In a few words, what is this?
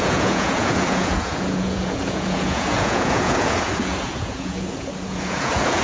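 ocean waves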